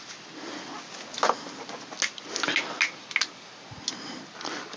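Sealed cardboard trading-card boxes being handled and set down on a table: a string of sharp, irregular clicks and taps, the loudest about one and a half seconds in.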